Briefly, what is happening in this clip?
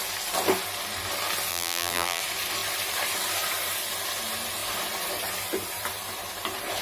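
Mutton, onions and ground masala sizzling in oil in a clay pot while being stirred with a wooden spoon, with a few sharp knocks as the spoon strikes the pot.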